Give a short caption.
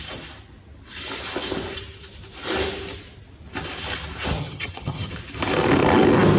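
Gloved hands rubbing and turning a canvas high-top sneaker with a rubber sole, making rustling, scuffing handling noises in about eight separate bursts.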